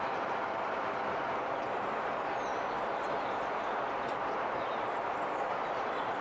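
Steady, even rushing background noise that does not change, with a few faint high chirps about two and a half to three and a half seconds in.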